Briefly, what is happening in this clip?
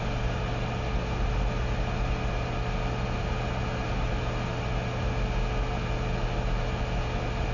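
Hot air rework station blowing steadily on solder paste, a faint even hiss of air with a steady low hum underneath.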